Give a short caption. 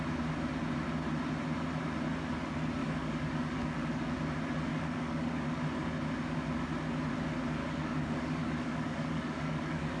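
Steady mechanical hum: a low two-tone drone with a faint hiss over it, unchanging.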